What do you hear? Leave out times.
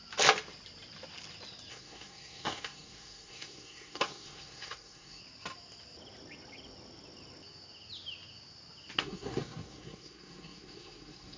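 A steady high-pitched drone of insects.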